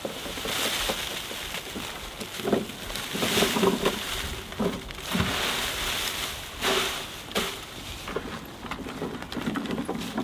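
Dry pine bark peelings rustling as they are tipped and shaken out of a wooden wheelbarrow onto a pile, in several loud bursts over the first two-thirds, then softer rustling.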